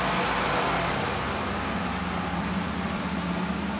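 Hot-air nozzle of a BGA rework station blowing steadily onto a laptop motherboard's chip: a steady rushing hiss with a low hum beneath, as the chip is heated for reballing.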